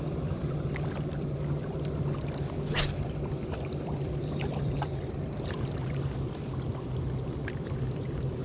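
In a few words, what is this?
boat engine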